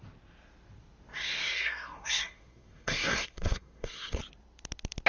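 A cat gives one drawn-out meow about a second in, the alert-style meow it makes when someone walks in. Near the end come a few knocks and a burst of rustling noise.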